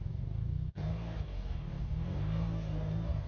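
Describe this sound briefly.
A car creeping forward with its engine running in a low, wavering rumble while its tyre rolls over and squashes small objects: a mesh-covered squishy ball, a wrapped snack and a spiky rubber ball. Crackling and rustling with a few sharp cracks, in several separate clips.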